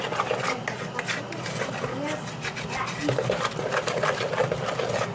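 A spatula stirring cocoa into cake batter in a bowl: a continuous run of small scrapes and taps against the side of the bowl.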